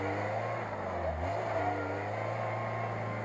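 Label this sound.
car engine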